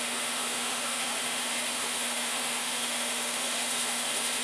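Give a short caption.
Knockoff rotary tool fitted with a fresh abrasive cutoff disc and mounted as a lathe tool post grinder, running steadily at speed as it cuts a hardened steel dowel pin.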